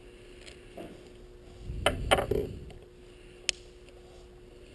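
Handling noise from a plastic ECU connector and a metal pick: a burst of rubbing and rustling with two sharp clicks about halfway through, then a single sharp click about a second later, over a faint steady hum.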